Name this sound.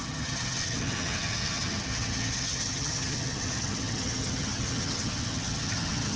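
van engine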